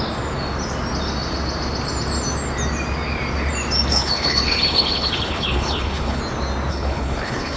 Martha-Stein-Weg, Bad Berka, Deutschland - In the Park in Spring
A binaural recording.
Headphones recommended for best listening experience.
Winds and bird calls, human voices and vehicular drones around the park.
Recording technology: Soundman OKM, Zoom F4.